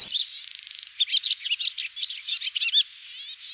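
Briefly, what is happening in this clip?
Songbirds singing in three cut-together clips, each a run of fast repeated notes and trills.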